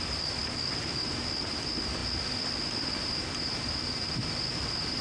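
Crickets chirping in a steady, high-pitched chorus over faint background hiss.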